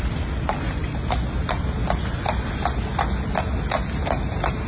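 A horse's hooves striking wet pavement in an even clip-clop, about three steps a second, growing louder near the end.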